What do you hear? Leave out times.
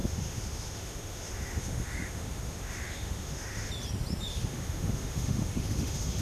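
Small birds chirping rapidly and high throughout.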